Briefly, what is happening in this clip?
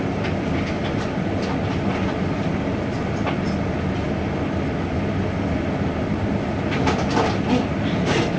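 Steady rumbling hiss of a lit gas stove burner heating a pot.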